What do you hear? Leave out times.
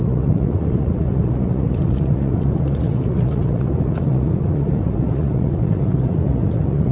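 Steady cabin noise of an Airbus A330-900neo at cruise: the low roar of its Rolls-Royce Trent 7000 engines and rushing airflow, heard from inside the cabin.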